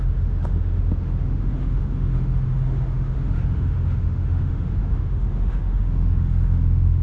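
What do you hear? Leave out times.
Car driving, heard from inside the cabin: a steady low engine and road hum with a few faint clicks.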